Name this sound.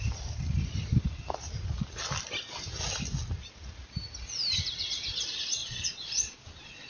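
bird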